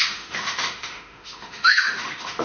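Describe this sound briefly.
Two Jack Russell Terrier puppies playing and leaping for a toy ball.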